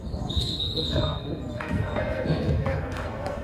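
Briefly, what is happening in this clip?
Basketball being dribbled and bouncing on a hardwood gym floor during play, in the echo of a large gym, with people's voices talking throughout.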